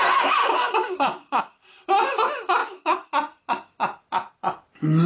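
A man laughing: a first burst of laughter, then a run of short laughs, about four a second, that trail off. Near the end comes a long held voiced sound.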